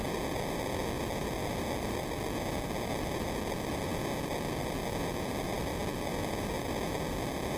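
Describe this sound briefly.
A loud, steady hiss that stays the same throughout, with no bubbles, knocks or other events standing out.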